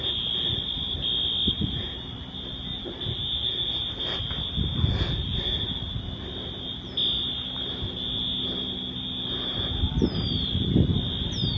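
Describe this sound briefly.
Wheelock fire alarm horns at a school sounding in the distance, a steady high-pitched tone broken by short gaps, as several devices run on temporal (Code 3) and continuous patterns during a fire drill.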